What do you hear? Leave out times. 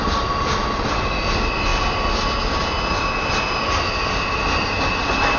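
Double-stack intermodal freight train's well cars rolling past close by: a steady low rumble with wheels clicking over the rails and a thin, steady high-pitched squeal over it.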